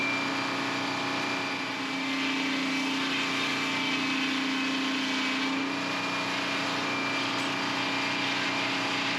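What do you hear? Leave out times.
Stationary engine driving the sawmill, running steadily.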